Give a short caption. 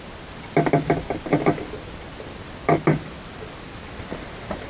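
Fuel glugging through a jiggle-siphon hose into a Kubota B7000 tractor's fuel tank as the tank fills, in intermittent bursts of rapid rattling gurgles.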